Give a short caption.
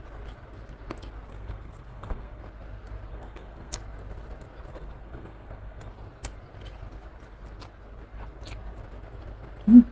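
Close-miked eating sounds: chewing with scattered wet mouth clicks and smacks as food is eaten by hand, over a steady hiss of rain.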